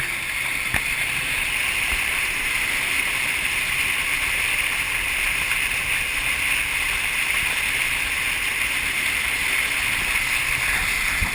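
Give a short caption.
River water sloshing and gurgling around a kayak.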